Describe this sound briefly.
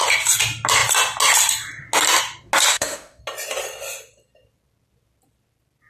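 Steel spoon scraping and clinking against a stainless steel mixer-grinder jar and bowl while thick beetroot-curd paste is spooned out, in a quick, busy run of strokes.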